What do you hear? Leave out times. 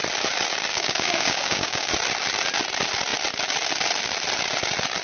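Ground fountain firework spraying sparks: a steady, loud hiss with dense crackling throughout.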